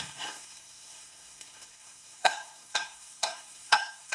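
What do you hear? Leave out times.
Egg whites sizzling in a frying pan while being scrambled with a metal fork.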